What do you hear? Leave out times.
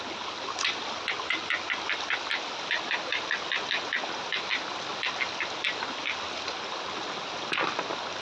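Creek water running over rocks.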